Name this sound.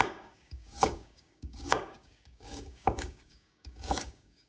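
knife chopping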